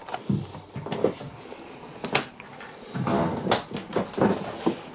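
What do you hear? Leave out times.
Irregular knocks and clatter of someone walking and climbing wooden steps, mixed with rustling and handling noise.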